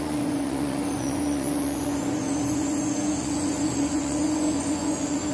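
Diesel passenger train at the platform: a steady, even hum of constant pitch over a low rumble, with faint high squeals above it.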